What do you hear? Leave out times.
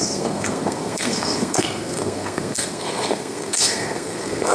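A child chewing and eating French fries, with a scattering of short, sharp mouth clicks and smacks.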